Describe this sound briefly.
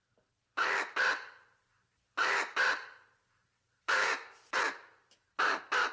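A series of about ten harsh crow caws, mostly in loose pairs with short silences between.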